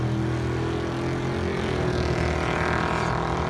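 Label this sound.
race car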